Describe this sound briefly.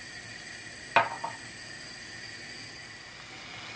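Cooking sounds at a granite-coated frying pan on the hob. A steady hiss with faint high tones runs underneath.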